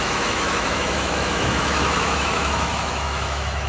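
Diesel engine of a 2009 International 4400 bucket truck idling steadily.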